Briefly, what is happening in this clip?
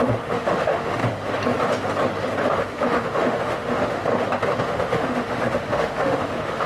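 Bosch Serie 6 WAQ283S1GB front-loading washing machine on its Super Quick 15-minute programme: the drum turns and the laundry tumbles with an irregular swishing clatter.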